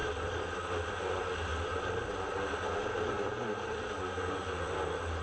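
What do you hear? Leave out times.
DJI Phantom quadcopter's motors and propellers humming steadily, heard from its onboard camera, under heavy wind rumble on the microphone.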